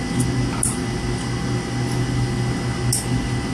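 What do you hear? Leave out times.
Styrofoam divider squeaking against the glass as it is pushed into the mouth of a test tube: two sharp clicks.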